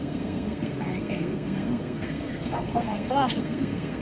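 A few short voiced sounds, speech-like, about a second in and again near the end, over a steady low rumble.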